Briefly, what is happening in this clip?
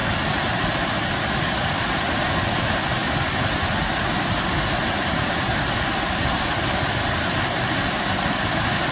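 Waterfall: a curtain of water falling down a rock face and splashing at its foot, a steady, loud rushing.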